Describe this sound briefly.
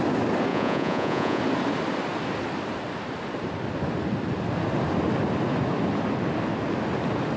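Ocean surf.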